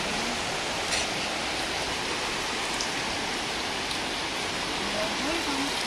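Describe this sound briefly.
Steady rush of a flooded river's fast-flowing water, an even hiss with no breaks.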